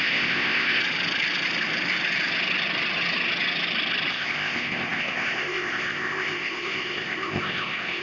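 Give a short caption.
Diesel train running steadily: a continuous engine note under a loud rushing noise.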